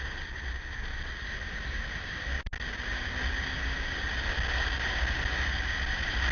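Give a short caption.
KTM 950's LC8 V-twin engine running at road speed under steady wind rush on the onboard microphone.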